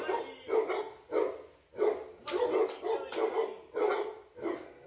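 Two yellow Labrador retrievers barking over and over with heads raised, about two barks a second.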